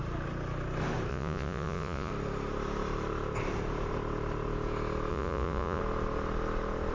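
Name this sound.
motorcycle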